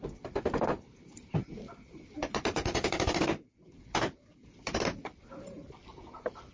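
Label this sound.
wood chisel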